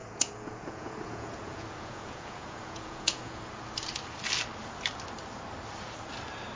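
A handful of scattered sharp clicks and light taps of hand tools being handled, over a faint steady low hum.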